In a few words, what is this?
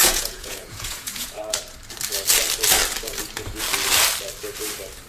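card pack wrapper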